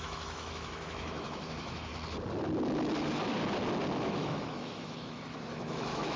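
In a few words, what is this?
helicopter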